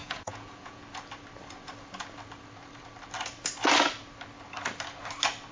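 Small metallic clicks and clinks of a wrench and the handlebar clamp bolts being unscrewed from the motorcycle's top triple clamp, with a louder clack about four seconds in and a few more clicks near the end.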